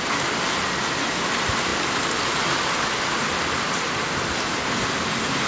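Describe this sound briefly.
Steady rain falling: an even hiss with scattered faint drop ticks.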